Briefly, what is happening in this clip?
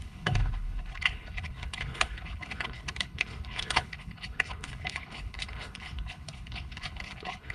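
Scattered light clicks and taps.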